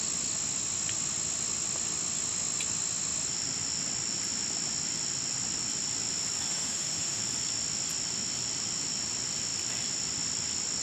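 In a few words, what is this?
insects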